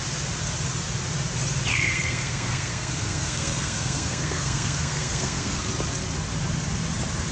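Steady low outdoor rumble, like distant traffic or wind, with one short high call about two seconds in that drops quickly in pitch and trails off.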